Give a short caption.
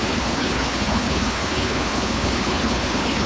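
Silence.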